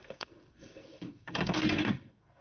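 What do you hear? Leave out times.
Handling noise from a hand moving small plastic Littlest Pet Shop toy figures around a dollhouse floor and from the phone being handled: short bursts of rustling and light tapping.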